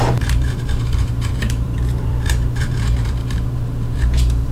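Scissors snipping off the spare end of a folded cardstock shim: a few short, sharp snips spread through the seconds.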